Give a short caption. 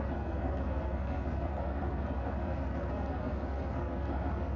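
GE C44AC diesel-electric locomotive engine running steadily under load while pulling a loaded coal train slowly through the unloader: a deep, constant drone with a steady higher whine over it.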